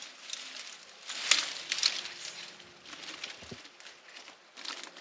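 Footsteps crunching along a rough brushy trail, an irregular run of steps with two heavier ones about one and a half seconds in.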